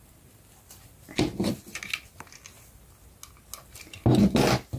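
Handling noise on a tabletop: satin ribbon petals rustled and small objects knocked or set down. It comes in two short clusters, about one and a half seconds in and again near the end, the second the louder.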